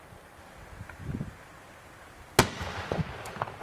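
Aerial fireworks: a sharp pop at the start and a low rumble about a second in, then a loud bang about two and a half seconds in as a shell bursts, followed by rolling echoes and smaller booms.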